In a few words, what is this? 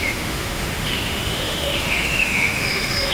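bird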